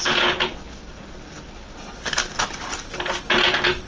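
A deck of tarot cards being shuffled by hand: a short burst of rapid card clicks at the start and a longer one from about two seconds in.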